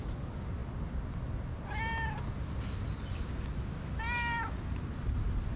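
Tabby cat meowing: two short meows about two seconds apart, each about half a second long, with the end of an earlier meow at the very start.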